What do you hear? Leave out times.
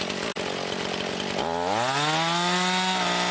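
Husqvarna 450 Rancher 50cc two-stroke chainsaw engine on a dyno.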